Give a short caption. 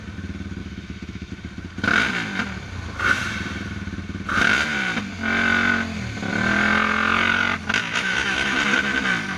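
Yamaha sport quad's single-cylinder engine at low speed.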